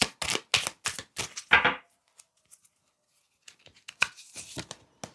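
A tarot deck being shuffled by hand: a quick run of card snaps over about two seconds, a pause, then fainter, scattered taps of cards as one is drawn from the deck.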